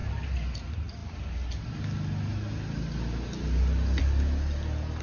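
A low rumble that swells about three and a half seconds in, with faint wet clicks and squishes from fingers mixing rice and curry and from chewing.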